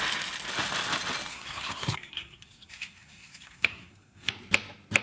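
Crunchy cereal clusters poured from a cardboard box into a ceramic bowl: a rattling rush for about two seconds. Then a knife slicing a banana, knocking sharply on a wooden cutting board several times near the end.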